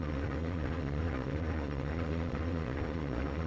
Sound effects > Other mechanisms, engines, machines
250817 090532 PH Ferryboat engine
Ferryboat engine at its cruise speed. Recorded between Calapan city and Batangas city (Philippines), in August 2025, with a Zoom H5studio (built-in XY microphones).
ambience, atmosphere, boat, container-ship, diesel, engine, ferry, ferryboat, field-recording, loud, machine, machinery, mechanism, motor, motorboat, noise, noisy, Philippines, seaman, seamen, ship, tanker